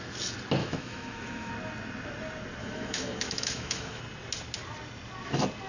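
Tiny sugar pearls dropped onto soap cupcakes, a quick cluster of sharp little clicks about two and a half seconds in and two more just after, as they hit and bounce on the frosting and tray. A couple of duller soft knocks about half a second in and near the end.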